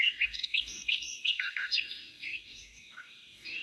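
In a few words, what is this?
bird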